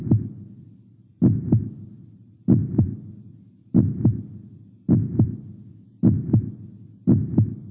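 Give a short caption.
A deep repeated thump, each one ringing out before the next, like a slow heartbeat.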